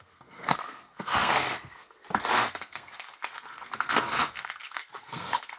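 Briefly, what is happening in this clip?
Duct tape and painter's tape being cut with scissors and ripped off a cardboard shipping box, in about six separate noisy rips with quieter gaps between.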